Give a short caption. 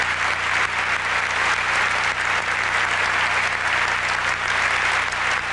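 Audience applauding steadily and continuously.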